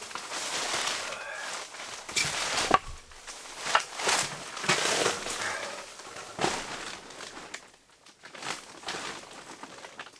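Rustling and shuffling with a few sharp knocks and clicks, from a person handling split firewood and moving around a wood stove.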